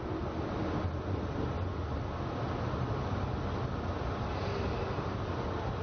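Electric commuter train running slowly alongside a station platform, heard from the cab: a steady low rumble of wheels and running gear with a faint hum from the motors.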